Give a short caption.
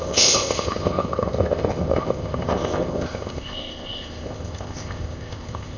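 Vegetable stew bubbling at a steady simmer in an uncovered clay pot, a dense soft crackle of small bubbles.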